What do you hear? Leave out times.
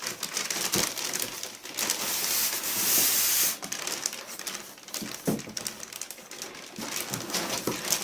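Plastic bag rustling and crinkling as a packaged printer in polystyrene end blocks is dragged out of its cardboard box by the bag, with packaging scraping and a few knocks.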